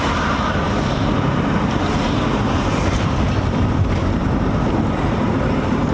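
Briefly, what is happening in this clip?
Small motorcycle engine running steadily at cruising speed close alongside, heard over road and wind noise from a moving car.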